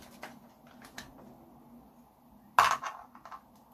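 Light plastic clicks and taps from a car smart key fob and its wired circuit board being handled on a desk, with one louder clack about two and a half seconds in.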